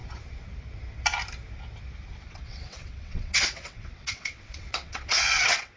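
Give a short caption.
Scattered clicks and light metal knocks as a CVT transmission filter and its bolts are handled and set onto the valve body.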